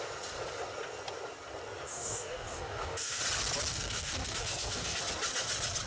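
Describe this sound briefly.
Napier Sabre H-24 aircraft engine during a ground startup, running loud with a dense low rumble.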